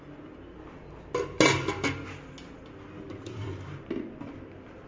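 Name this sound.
blender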